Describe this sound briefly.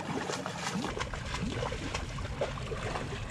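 Water lapping and sloshing against the hull of a drifting boat.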